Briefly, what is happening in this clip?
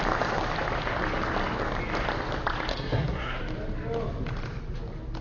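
A concert band's last held low note dies away.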